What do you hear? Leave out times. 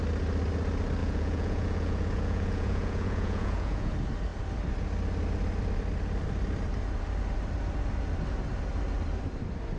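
Honda Africa Twin CRF1100L's parallel-twin engine running under way at town speeds, with wind noise rumbling over the microphone.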